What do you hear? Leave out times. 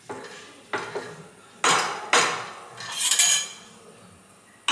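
Metal knocks and clanks, about ten in uneven groups, each ringing briefly: a steel crankshaft assembly being worked in a steel press fixture.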